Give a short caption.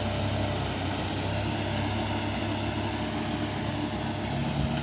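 New Holland 4710 tractor's three-cylinder diesel engine running steadily under load, driving a 42-blade Bull Agro rotovator puddling wet paddy mud.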